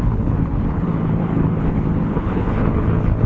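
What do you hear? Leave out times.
Honda CG Fan 150 single-cylinder engine running steadily at cruising speed through a Torbal Racing aftermarket exhaust, its note shifting slightly a few times as the throttle changes, with wind rush on the helmet microphone.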